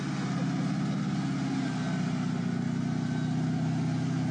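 An old jeep-type 4x4's engine running steadily under load as the vehicle wades through a muddy water hole, its pitch wavering slightly.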